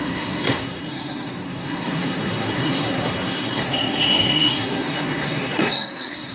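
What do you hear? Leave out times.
A motor vehicle engine runs steadily underneath.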